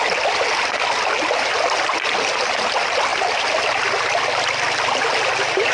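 Shallow stream running steadily over stones. A couple of brief splashes about one and two seconds in come from hands working stones in the water.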